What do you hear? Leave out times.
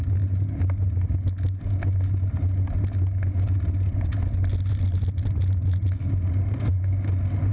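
Bicycle riding along a wet path, heard as a loud, steady low rumble of tyre and frame vibration carried through a seat-post-mounted camera, with a few faint ticks.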